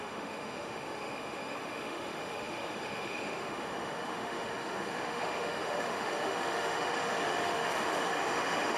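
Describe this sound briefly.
A Tide light-rail car (a Siemens S70 tram) running on street track, its rolling noise swelling as it approaches.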